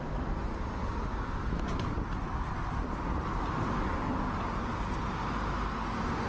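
Road traffic noise: a steady rush of cars going by, swelling from about half a second in and easing near the end, over a low rumble.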